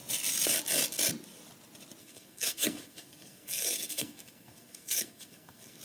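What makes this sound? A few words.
sponge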